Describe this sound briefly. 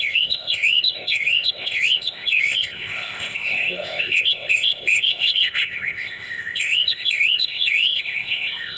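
Oriental magpie-robin singing loudly in fast runs of repeated chirped and whistled notes, broken by short pauses.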